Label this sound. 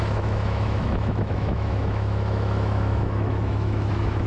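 boat motor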